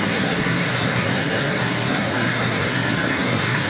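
Water booster pump on a variable-frequency drive and the drive cabinet's cooling fan running steadily: an even mechanical drone with a constant hum.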